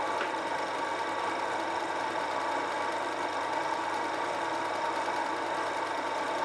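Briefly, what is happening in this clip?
Home-built metal lathe with a 1 hp single-phase motor running steadily while a twist drill in the tailstock bores into the workpiece, a steady hum with a whine.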